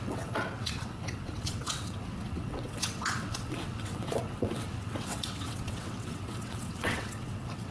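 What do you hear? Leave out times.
Close-up mouth sounds of eating: wet chewing and smacking of soft, tender stewed fatty pork.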